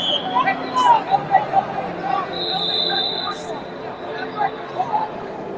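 Hubbub of many voices in a large sports arena, with a referee's whistle blown once for about a second, about two and a half seconds in, as wrestling restarts.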